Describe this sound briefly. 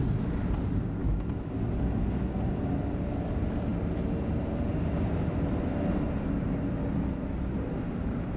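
Steady road and engine noise heard from inside a moving car: a low rumble of engine and tyres on the road.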